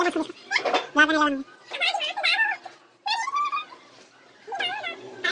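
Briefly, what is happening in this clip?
Voices talking in short stretches, quieter than the main narration, in a small room.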